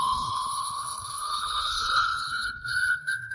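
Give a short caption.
Midland HH50B weather radio's alert test tone.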